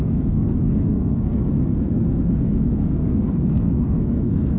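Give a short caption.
Steady low rumble of an Airbus A330-200's engines and airflow heard from a window seat inside the cabin while the airliner climbs out after takeoff.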